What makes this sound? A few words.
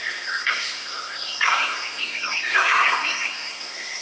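vervet monkey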